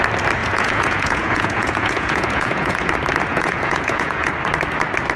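Audience applauding in a large church, with sharp, close hand claps standing out from the wider clapping.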